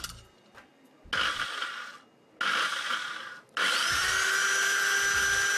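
Makita circular saw's brushed motor, freshly fitted with new carbon brushes, switched on in two short bursts and then held on for about two seconds with a steady whine, after which it is released and spins down with a falling whine. It runs well, with no cutting out: the worn-brush fault is cured.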